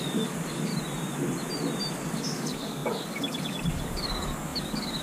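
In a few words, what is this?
bird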